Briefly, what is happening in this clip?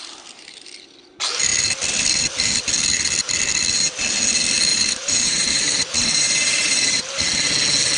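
Irregular short metallic hits and bursts on a welded steel box.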